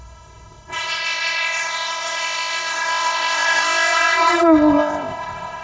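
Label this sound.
train horn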